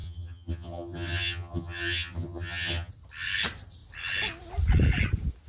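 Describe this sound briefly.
Backyard poultry calling: a thin, high call falling slightly in pitch.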